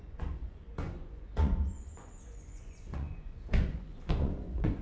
Rijeka, Riteh.uniri, Garage, DIN, Walking